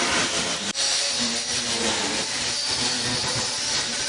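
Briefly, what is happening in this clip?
Angle grinder with a thin cut-off disc slicing through the sheet-steel flange of a Ford Escort Mk1 front wing.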